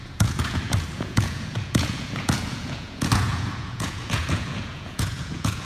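A basketball dribbled on a hardwood gym floor, bouncing about twice a second with a few uneven gaps, each bounce echoing in the large gym.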